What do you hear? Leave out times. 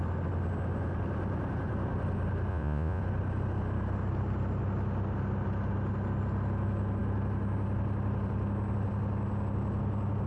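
Semi-truck's diesel engine running steadily while cruising down the road, a low drone that stays even throughout, with tyre and road noise.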